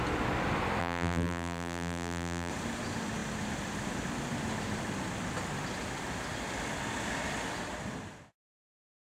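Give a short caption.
Road traffic on a town street.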